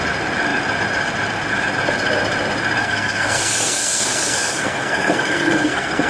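Model railway locomotives running on the layout, a steady high whine over a busy hum. A loud burst of hiss comes about three and a half seconds in and lasts about a second.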